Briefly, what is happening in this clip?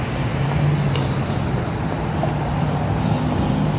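City street traffic: a vehicle engine running with a steady low tone over general road noise.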